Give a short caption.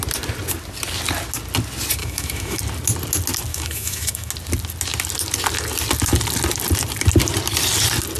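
Whisk clicking and scraping against a plastic mixing container as flour is stirred into a wet banana batter, in quick irregular strokes.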